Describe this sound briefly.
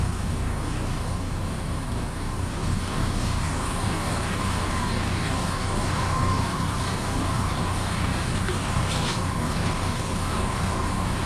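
Boat outboard motor running under way.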